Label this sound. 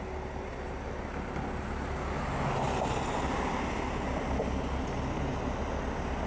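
bus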